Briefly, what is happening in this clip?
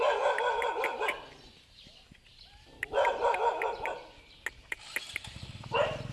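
Young dogs play-fighting and barking.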